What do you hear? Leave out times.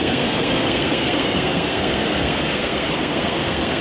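Steady rushing of a nearby river, an even hiss of flowing water.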